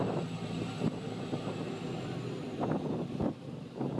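Steady drone of a tour boat's engine, with irregular gusts of wind buffeting the microphone every second or so.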